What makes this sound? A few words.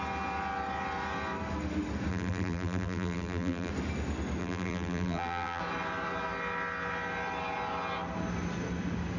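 freight train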